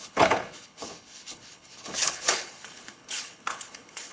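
A wooden door's handle and latch clunking as it is pulled open, a rattle and rub as the door swings, then a few footsteps walking out through the doorway.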